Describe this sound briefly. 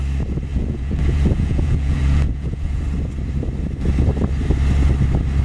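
Case IH 140 tractor's diesel engine running steadily under load as it pulls a John Deere 980 field cultivator through the soil.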